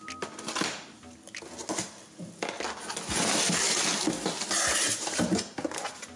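Cardboard product boxes being handled and pulled out of a cardboard shipping carton: scattered knocks and taps, then a louder stretch of scraping and rustling with knocks from about 3 to 5.3 seconds in, as boxes slide against each other.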